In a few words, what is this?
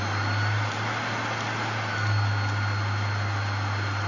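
electric ducted fan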